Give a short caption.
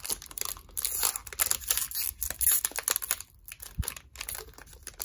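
Foil trading-card booster pack wrapper crinkling and tearing as it is pulled open by hand, with irregular crackles throughout.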